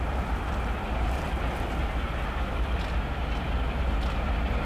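LNER A4 Pacific steam locomotive and its train approaching at speed, a steady rushing noise that slowly grows louder.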